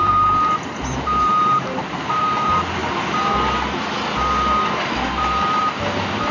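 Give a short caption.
Caterpillar CS-533E single-drum soil compactor's diesel engine running steadily.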